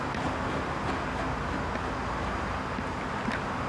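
Low steady room hum with a few faint, short clicks from a knob being screwed by hand onto the mirror's mounting bolt.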